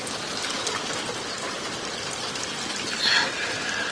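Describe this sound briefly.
Steady rain falling, a constant hiss with many small drip ticks.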